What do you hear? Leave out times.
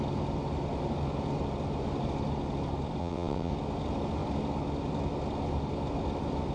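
Cessna 172's piston engine and propeller droning steadily, heard from inside the cabin.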